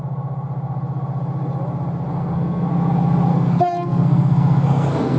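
A Class 68 diesel locomotive approaching, its engine drone pulsing steadily and growing louder. About three and a half seconds in it gives one brief horn toot, then passes close by.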